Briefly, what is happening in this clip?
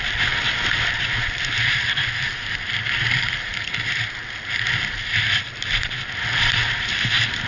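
Skis running through deep powder snow: a continuous hissing swish that rises and falls with each turn, broken by scattered knocks and bumps.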